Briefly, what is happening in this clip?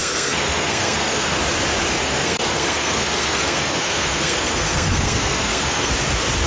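A large waterfall rushing: steady, even noise of falling water.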